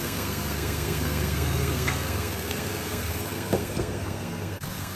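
Mixed vegetables (broccoli, Brussels sprouts, carrot, zucchini, onion) sizzling steadily in a hot wok as they steam-fry, with a steady low hum underneath.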